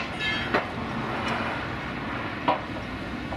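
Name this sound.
metal clanks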